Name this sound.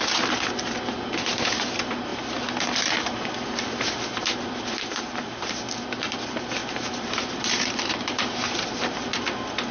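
plastic wrap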